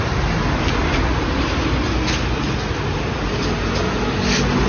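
Steady road-traffic rumble with a few faint clicks.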